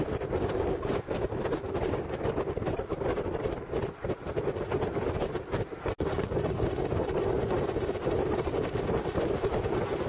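Steady road and wind noise of a moving car heard from inside its cabin, a continuous rushing drone.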